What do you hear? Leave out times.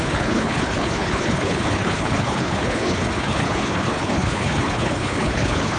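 Bopath Ella waterfall and the rapids below it: a steady, unbroken rush of falling and churning water.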